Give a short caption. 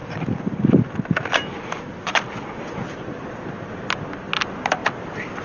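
Scattered light clicks and knocks as a socket and a cordless impact wrench are handled.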